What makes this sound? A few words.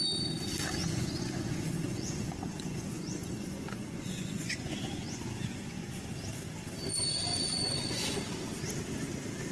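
leaf rustle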